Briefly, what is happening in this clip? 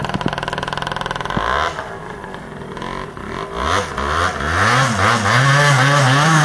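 Suzuki TS two-stroke dirt bike engine revving in repeated bursts, its pitch climbing and falling as the throttle opens and closes.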